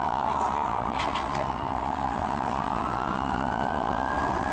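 Emergency vehicle siren wailing in slow falling and rising sweeps over steady street traffic noise.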